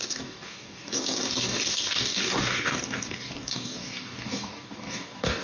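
Kitchen tap running into a plastic bowl as sausages are rinsed, the water starting about half a second in, with one sharp knock near the end.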